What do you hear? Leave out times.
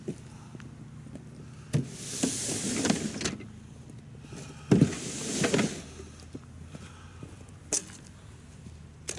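Boots crunching and scuffing in snow on lake ice.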